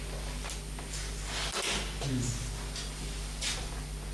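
A steady low electrical hum of room equipment, with one sharp knock a little under two seconds in and a few fainter clicks.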